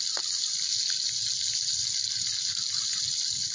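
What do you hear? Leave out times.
Hot oil sizzling steadily in a steel wok as scorpions deep-fry.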